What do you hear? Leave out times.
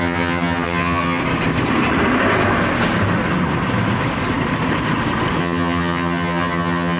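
The boat's 200 hp outboard motor running steadily under way, with the rush of water and air.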